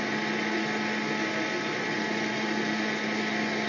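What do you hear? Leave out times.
Steady mechanical hum with hiss from a running machine, such as a motor or pump, holding one low pitch throughout.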